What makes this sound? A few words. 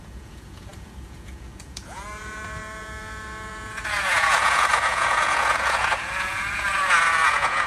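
blender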